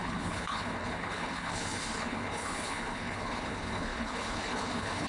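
Cooking oil being poured from a plastic bottle into a cast-iron Dutch oven: a faint soft hiss of the pour, a few light clicks and knocks of the bottle and a spatula, over a steady low hum.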